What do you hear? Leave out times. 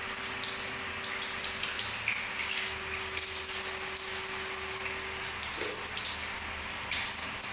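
Water spraying from a handheld shower head at a shampoo basin, running over hair and splashing into the sink.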